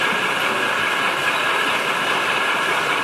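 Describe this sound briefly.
0 gauge model diesel locomotive running on a layout, a steady, even mechanical noise with a faint constant hum.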